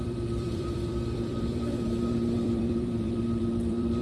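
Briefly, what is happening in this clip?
Hydraulic scrap metal baler's power unit running with its rams at rest: a steady motor and pump hum with a constant low drone.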